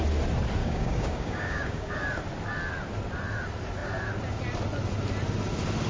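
A crow caws five times in an even series, a little over half a second apart, starting about a second in. Under it runs a steady low street rumble.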